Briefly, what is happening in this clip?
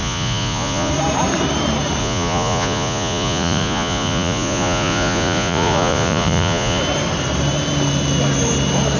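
Small electric motor and propeller of an indoor foam RC plane, a HobbyKing Volador, whining steadily in flight, its pitch wavering slightly with throttle. A low steady hum runs underneath.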